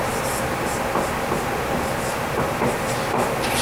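Dry-erase marker writing on a whiteboard: a run of short, separate pen strokes as a term of an equation is written out.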